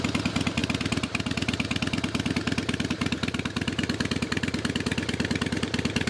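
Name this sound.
motorcycle engine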